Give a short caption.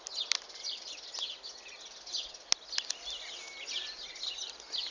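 Rural outdoor ambience: many small birds chirping, with insects and a steady faint background hum. A few sharp clicks stand out.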